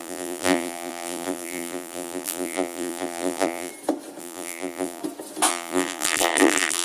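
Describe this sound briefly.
Screwdriver working the water bottle screws inside a Samsung fridge freezer: irregular clicks and scrapes of metal on plastic.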